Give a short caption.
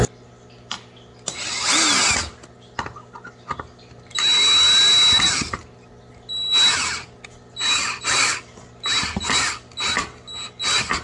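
DeWalt cordless drill/driver driving wood screws through a pine board in short trigger bursts.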